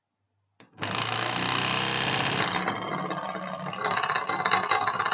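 Mini pottery wheel's small electric motor starting up just after a click about a second in, then running with a loud, fast rattling buzz as the wheel vibrates. The rattle comes from the weight of the clay on the wheel head, which sets the little wheel shaking.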